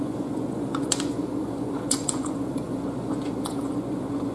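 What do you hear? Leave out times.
Eating spaghetti with a metal fork: a handful of light, scattered clicks from the fork and mouth over a steady low hum.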